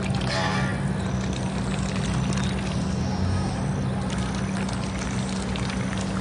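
A steady low engine hum, with one short duck quack just under half a second in.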